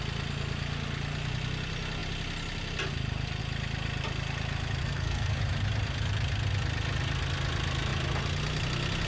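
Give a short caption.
International 234 compact tractor's small diesel engine running steadily while the tractor drives and works its front loader, its note rising and falling a little with the work.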